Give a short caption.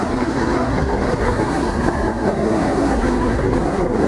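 Covered hopper cars of a long freight train rolling past close by: a steady, loud rumble of wheels on the rails with clickety-clack from the trucks.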